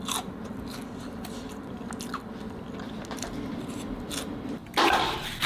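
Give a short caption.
Close, crisp food-and-kitchen sounds: scattered short crunches, clicks and knocks.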